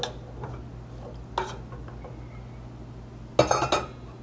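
A metal spoon clinking a few times against a stainless steel saucepan while stirring. About three and a half seconds in comes a louder clatter as the pan's metal lid is set back on, with one last clink near the end.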